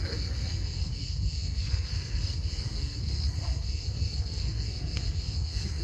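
Crickets chirping in a steady, pulsing chorus, over a low rumble.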